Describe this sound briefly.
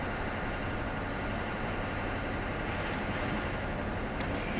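City street traffic.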